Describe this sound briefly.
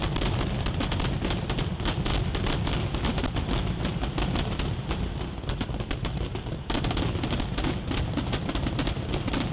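Aerial fireworks shells bursting in a rapid, continuous barrage.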